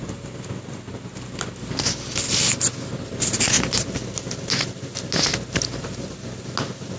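Siberian husky puppy gnawing on a teething ring: irregular clicks and crunches of teeth on the toy, starting a couple of seconds in, with one sharper click a little before the middle.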